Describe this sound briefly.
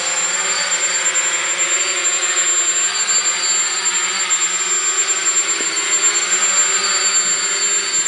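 Electric motors and propellers of a small multicopter whirring in flight, the pitch rising and falling as the throttle changes. A steady thin high whine runs underneath.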